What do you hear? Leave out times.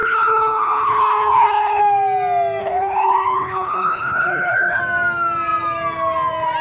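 Emergency vehicle sirens going past.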